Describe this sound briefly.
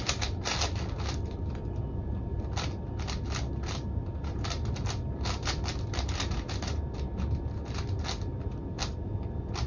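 Plastic layers of a 5x5 speed cube being turned quickly by hand during a solve: bursts of rapid clicking and clacking, broken by short pauses.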